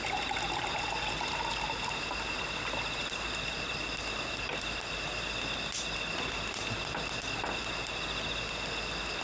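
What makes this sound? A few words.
crickets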